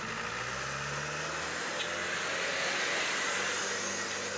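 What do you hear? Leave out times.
Mitsubishi flatbed truck's diesel engine accelerating past, loaded with a combine harvester.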